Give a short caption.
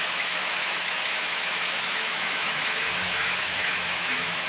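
Angle grinder running steadily, its disc grinding metal with a dense high hiss.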